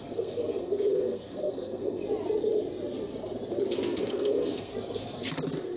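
Domestic pigeons cooing steadily in a low, fluttering warble, with a short, sharper sound near the end.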